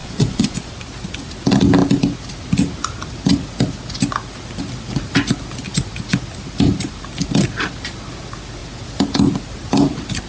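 Stanley knife blade scraping and picking at the plastic of a Dallas SmartWatch DS1216 module to clear room around the pins. It gives faint, irregular small clicks and scratches, coming in short clusters, with the sharpest tick about six and a half seconds in.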